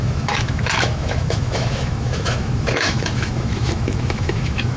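Plastic case halves of a Fluke 87 multimeter being handled and fitted back together: a few sharp clicks and knocks, the loudest about three seconds in.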